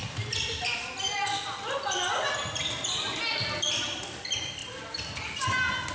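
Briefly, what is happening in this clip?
Floorball match play in a large echoing sports hall: players' shouted calls and voices throughout, with scattered sharp knocks of sticks and the plastic ball.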